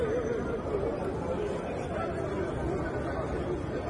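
Crowd chatter: many people talking at once around an arriving convoy, with no single voice standing out.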